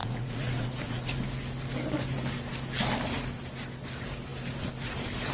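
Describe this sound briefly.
Whippet puppies eating together from a metal pan: faint scattered lapping, chewing and small clicks, with light rustling of wood-shavings bedding, over a low steady hum.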